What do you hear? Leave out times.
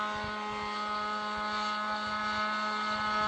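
Radio-controlled model airplane's motor and propeller droning steadily in flight, its pitch drifting slowly up and down as it circles overhead. Several gusts of wind rumble on the microphone.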